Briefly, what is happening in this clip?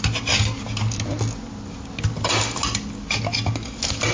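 Can-opener blade of a Victorinox Swiss Army knife cutting through the rim of a tin can lid in short levering strokes: uneven bursts of metallic scraping and crunching, broken by sharp clicks.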